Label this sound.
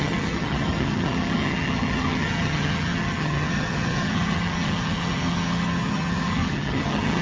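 ATV engine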